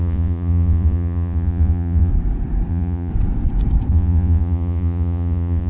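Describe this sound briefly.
A car's engine idling, a steady low rumble.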